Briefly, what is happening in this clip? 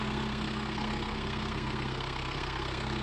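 Compact tractor engine running steadily as the tractor drives with a front-loader full of poles.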